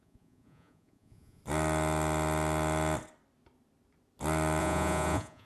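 Electric desoldering gun's vacuum pump buzzing twice, about a second and a half and then a little over a second, as it sucks molten solder from a capacitor's pins on a circuit board.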